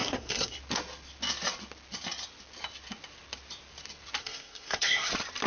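Loose metal engine parts and scrap clinking and clanking as they are rummaged through and handled, with a couple of louder clatters near the end.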